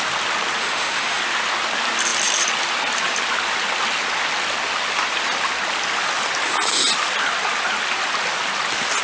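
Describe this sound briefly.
Steady rush of running stream water.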